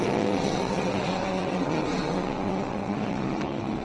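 A field of four-cylinder mini stock race cars running together at a steady pace before the start, a blended drone of engines.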